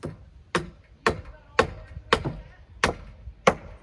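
A hammer striking timber in a steady run of about seven sharp blows, roughly two a second, each with a short ring.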